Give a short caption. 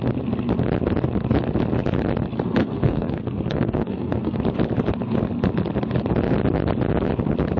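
Wind buffeting the microphone of a bike-mounted action camera while cycling along an asphalt road, a steady rumbling rush with frequent small clicks and rattles from the bike and road.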